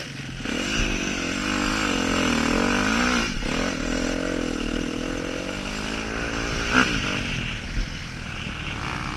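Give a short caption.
Motocross bike engine revving up and falling back again and again as it is ridden over a dirt track, heard close from the rider's helmet. Several short, louder bursts break in along the way.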